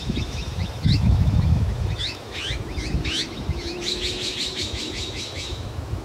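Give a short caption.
Azure-winged magpies calling, faint, in repeated bursts of quick high notes.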